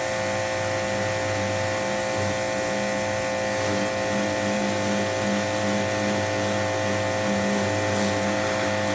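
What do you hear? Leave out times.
Electric 2000 PSI pressure washer running with a steady motor hum, its spray hissing against the wooden fence.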